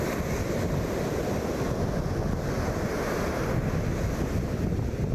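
Steady wind buffeting the microphone together with the rush of breaking surf.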